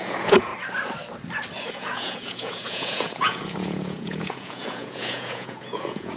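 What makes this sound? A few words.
dog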